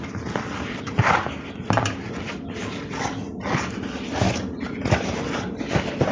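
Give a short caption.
Plastic packaging rustling and crinkling irregularly as a pair of welding gloves is unwrapped and handled.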